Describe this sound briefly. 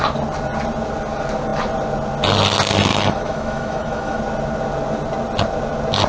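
Stick (arc) welding.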